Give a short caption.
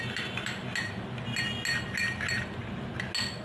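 A spoon clinking against small glass bowls as gram flour is scraped in and stirred into a beetroot-juice face-pack paste.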